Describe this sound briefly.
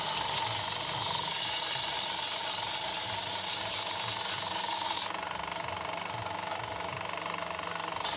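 Ferm belt sander running with a steady motor hum, a wooden box frame pressed onto the moving sanding belt in three long passes.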